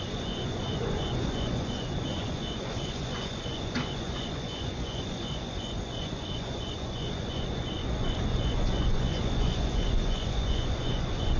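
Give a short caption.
Crickets chirping at night: one steady high trill alongside a rapid, evenly repeating chirp.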